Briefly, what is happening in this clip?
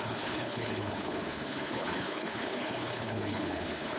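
2001 Kia Carnival's 2.9-litre turbo diesel engine held at about 3,000 rpm.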